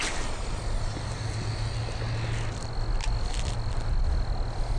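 Wind buffeting the microphone as a steady low rumble, with one sharp click about three seconds in as the baitcasting reel is handled. A faint steady high tone runs through most of it.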